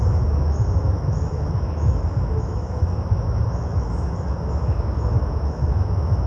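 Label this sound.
owl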